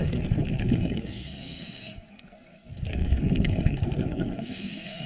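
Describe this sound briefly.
Scuba diver breathing through a regulator underwater.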